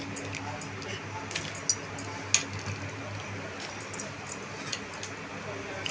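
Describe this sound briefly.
Steel ladle clinking and scraping against a steel pot and steel plates as chickpea curry (ghugni) is served, in scattered light knocks.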